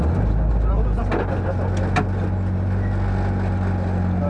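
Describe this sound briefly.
Rally car engine heard from inside the cabin, running at steady high revs with a few brief breaks.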